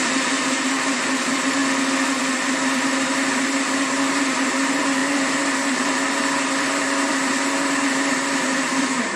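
Countertop blender running steadily at one speed, blending cashew milk and a banana into a smooth drink: a steady motor hum over liquid churning. It is switched off near the end and winds down.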